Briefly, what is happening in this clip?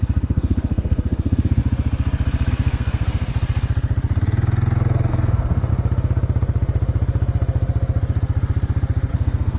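CF Moto 520S ATV's single-cylinder four-stroke engine running steadily while riding.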